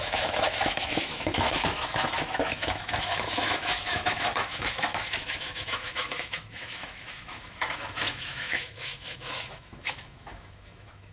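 Continuous rubbing and scraping with many small clicks from hand work on small parts at a workbench, dying away about nine seconds in.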